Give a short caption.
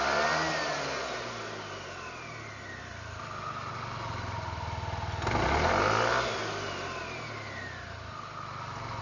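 SYM Joymax 125 scooter's single-cylinder four-stroke engine running with the CVT cover off.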